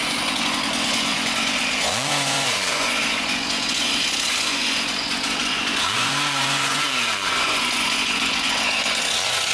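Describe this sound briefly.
Chainsaws revving in repeated short bursts, each rising and falling in pitch, over a steady engine drone.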